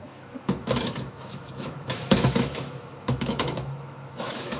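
Metal baking tray being slid onto an oven rack, scraping and clattering in a run of irregular clicks and knocks.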